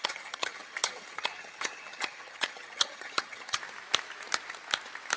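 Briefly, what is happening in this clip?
Audience applauding.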